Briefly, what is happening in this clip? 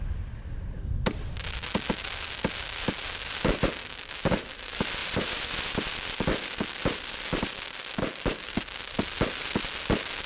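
A 100-shot 1.2-inch firework cake firing: quick volleys of sharp bangs and pops from launching and bursting shells, with short gaps between them.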